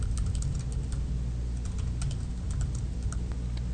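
Typing on a computer keyboard: faint, irregular keystrokes while a form is filled in.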